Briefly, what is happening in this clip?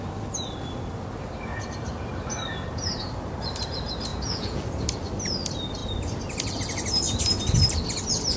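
Hummingbirds chirping: short, high chip notes, many sliding downward, scattered through.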